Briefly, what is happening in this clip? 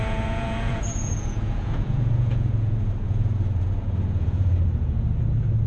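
Turbocharged 13B rotary engine of a Mazda RX8 race car accelerating hard: the note climbs steadily and drops sharply at each upshift, several times over.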